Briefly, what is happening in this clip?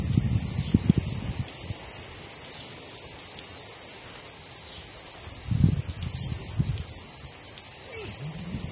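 Outdoor insect chorus, most likely crickets, chirring steadily at a high pitch with a fast pulsing texture.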